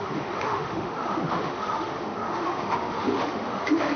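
Knabstrupper horse cantering on the lunge, its hoofbeats faint and irregular.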